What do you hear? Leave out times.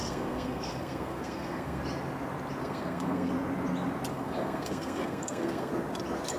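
Steady outdoor background noise with scattered sharp metallic clicks and clinks from the climbing hardware of a MicroFrog SRT system (hand ascender, chest ascender, foot ascender and carabiners) as a climber moves up a rope.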